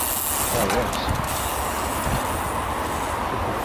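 Wind rushing over the camera microphone and mountain-bike tyres rumbling on a dirt trail as the bike rolls downhill at speed, a steady noise.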